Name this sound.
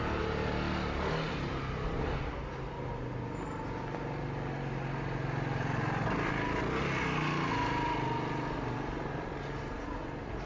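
scooter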